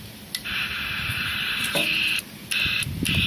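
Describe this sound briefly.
AN/PRC-77 military radio giving a steady hiss of receiver static, which cuts out abruptly a few times.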